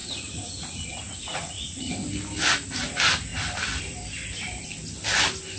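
Fresh green leaves being cut by hand on a plastic tray: a few short cutting strokes, the loudest near the end, over a steady high insect drone and bird chirps.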